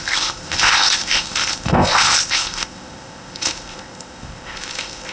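Raw beef being mixed by a disposable-gloved hand with yukhoe sauce in a glass bowl: irregular wet squishing and crinkling of meat and glove, with a short falling squeak about two seconds in. A few light clicks follow as the meat is scooped out with a spoon, and the sound cuts off abruptly near the end.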